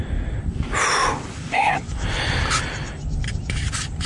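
A man breathing out hard, then a shorter breath, with a few small handling clicks near the end.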